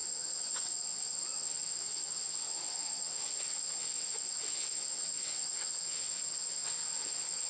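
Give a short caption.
Steady, high-pitched insect chorus holding two pitches without a break, with faint scattered clicks underneath.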